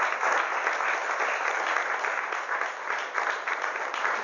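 Theatre applause at a curtain call: many hands clapping in a dense, continuous patter.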